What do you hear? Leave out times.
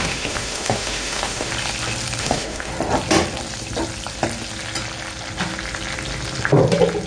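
Green chillies and garlic sizzling in hot oil in a metal kadhai, a steady hiss, while a metal ladle stirs and scrapes the pan with scattered clicks.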